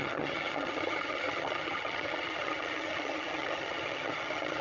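Single-serve coffee machine brewing, with coffee pouring in a thin stream into a mug: a steady hiss with a few sharp crackles in the first half-second.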